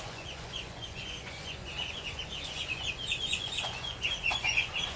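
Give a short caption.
A high-pitched, rapidly pulsing chirring from animals calls in long phrases with short breaks.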